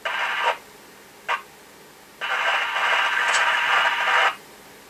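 Ford Roadmaster 500 FM CB radio's speaker hissing with receiver noise, switching on and off as the squelch opens and closes: a half-second burst, a brief blip about one and a half seconds in, then a steady rush of hiss for about two seconds that cuts off sharply.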